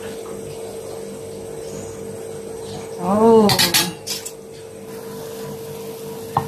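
Metal ladle clinking against an aluminium wok of simmering soup: a few sharp clinks about three and a half seconds in and one more near the end, over a steady faint hum. Just before the clinks comes a short hummed voice sound.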